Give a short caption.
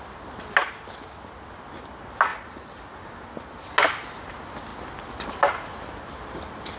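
Two wooden fighting staffs clacking together in a paired staff drill.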